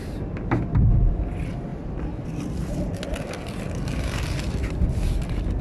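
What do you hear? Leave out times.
Foil-faced sealing tape being laid and pressed by hand onto a polycarbonate roof sheet: irregular crinkling and scraping of the foil.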